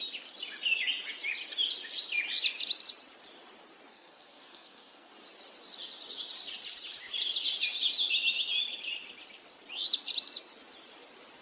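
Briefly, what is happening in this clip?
Many birds chirping and calling at once in a busy chorus of overlapping high chirps and quick sweeping whistles, with a steady high trill now and then.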